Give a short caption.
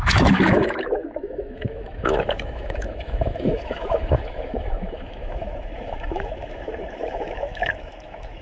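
Water splashing and gurgling around a camera being dipped into clear lake water.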